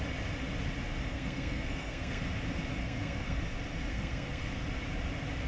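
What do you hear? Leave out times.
Cockpit noise of an Embraer Phenom 300E taxiing, its two Pratt & Whitney Canada PW535E1 turbofans running at taxi thrust. It is a steady noise with a low hum and a thin higher whine.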